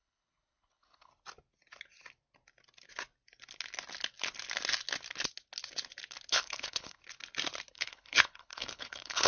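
A 2021-22 Upper Deck MVP hockey card pack being torn open, its wrapper crinkling and crackling: scattered crackles at first, turning dense from about three seconds in.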